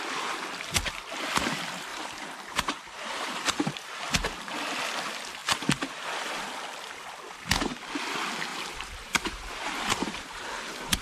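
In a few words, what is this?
water splashing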